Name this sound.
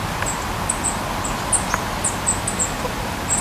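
frog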